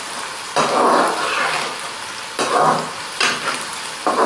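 Cut okra deep-frying in oil in a metal kadai, sizzling steadily, while a slotted metal spoon stirs it. Four sudden strokes of the spoon each stir up a louder rush of sizzle.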